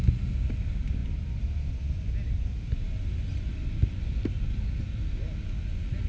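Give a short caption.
Steady low rumble of wind buffeting the microphone, with faint distant voices and a few sharp thuds.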